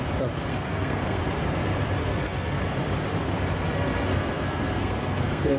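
Handling noise on a clip-on wireless microphone as it is unclipped from a shirt and moved by hand: a steady, loud rubbing rumble, deepest in the low end.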